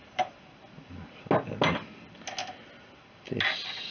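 Steel parts of a mini lathe's home-made divider being handled: a few sharp metal clinks and knocks as a bolt with a nut is set into a steel plate, the loudest two close together about one and a half seconds in, then a short scraping rustle near the end.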